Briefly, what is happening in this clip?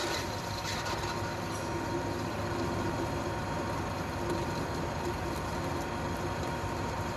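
Manual lathe running with its chuck spinning, a steady motor and gearbox hum with a constant tone, while it turns a steel angular pin.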